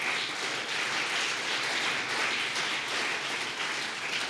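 Audience applauding steadily, the clapping easing off a little near the end.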